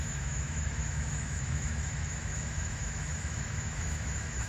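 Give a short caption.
Steady high-pitched insect chorus, crickets or katydids trilling without a break, over a constant low rumble.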